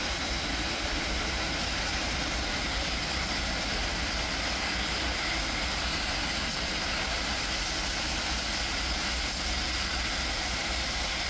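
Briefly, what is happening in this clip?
Union Pacific 4014 Big Boy steam locomotive releasing steam from its cylinder cocks, a loud, steady hiss with no exhaust beats.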